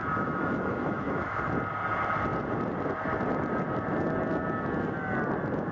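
John Deere 8800 self-propelled forage harvester chopping grass and blowing it into a trailer towed alongside by a tractor. It makes a steady high whine of several tones over a deep, even engine rumble.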